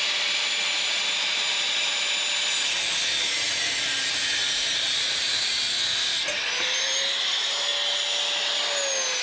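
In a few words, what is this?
power tool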